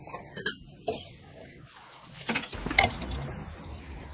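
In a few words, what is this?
angle grinder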